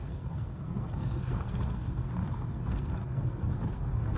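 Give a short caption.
Inside a moving car: steady low rumble of the engine and tyres on a concrete road.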